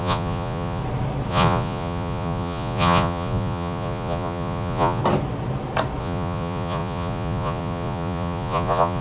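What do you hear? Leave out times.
A long knife slicing skinned bigfin reef squid on a wooden cutting board. A few scattered taps and knocks come first.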